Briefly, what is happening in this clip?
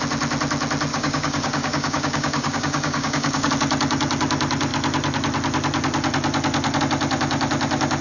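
ASR-33 Teletype paper-tape reader clattering rapidly and steadily as it reads a punched tape of Microsoft BASIC into the computer.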